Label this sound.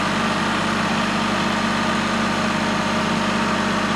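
diesel engine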